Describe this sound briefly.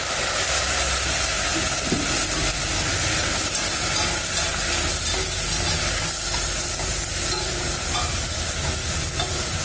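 Whole prawns with garlic sizzling and frying in a stainless steel pot, a splash of fish sauce added to them, while wooden chopsticks stir and turn them. Steady frying hiss, with scattered light clicks of the chopsticks against the pot.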